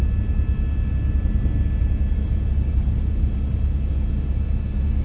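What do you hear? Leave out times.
Steady engine and airflow noise inside an aircraft in flight: a loud low rumble with faint, even high whines above it.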